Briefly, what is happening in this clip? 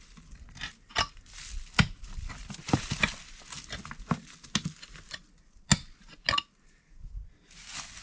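Irregular sharp chopping knocks and light clinks of hand food preparation.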